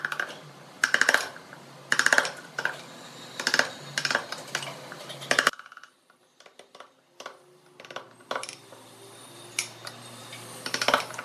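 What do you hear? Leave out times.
Wooden mallet striking the handle of a wood chisel as it cuts into a block of wood: sharp knocks in quick runs with short pauses between them.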